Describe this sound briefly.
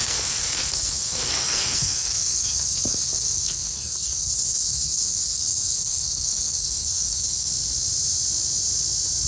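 A steady, high-pitched chorus of insects singing in grassland, unchanging throughout.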